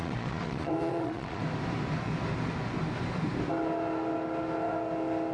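Nathan K5LA multi-chime train horn heard from the cab: a short blast about half a second in, then a long blast starting about three and a half seconds in, sounded for a road grade crossing. Under it, the steady rumble of the train running on the rails.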